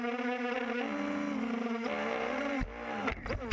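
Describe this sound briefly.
QAV250 quadcopter's 2000KV brushless motors and propellers whining steadily, the pitch wavering with throttle.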